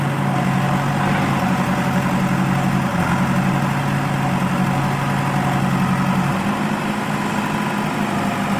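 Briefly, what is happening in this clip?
Diesel engines of a JCB backhoe loader and a Sonalika tractor running, a steady low hum while the backhoe digs and loads soil into the tractor's trolley.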